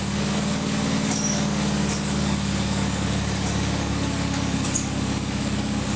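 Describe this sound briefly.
Gravely tractor's engine cold-started.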